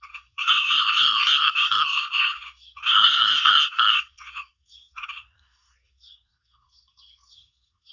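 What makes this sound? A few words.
frog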